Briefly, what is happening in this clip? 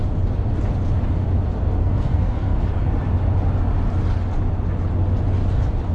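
Dennis Dart single-deck bus on the move: a steady low engine drone with road noise, and a few brief rattles.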